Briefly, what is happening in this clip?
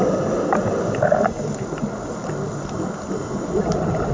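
Scuba diver's regulator breathing picked up by an underwater camera.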